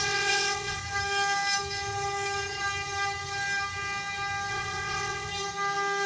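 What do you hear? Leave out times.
CNC wood carving router running: its spindle motors give a steady, unchanging high whine while the bits cut hardwood, with an uneven low rumble underneath.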